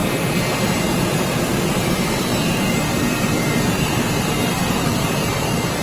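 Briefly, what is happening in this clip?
Deckel FP 5 CC CNC universal milling and drilling machine running behind its closed guard: a steady, even machine noise with faint steady tones and no distinct cutting strikes.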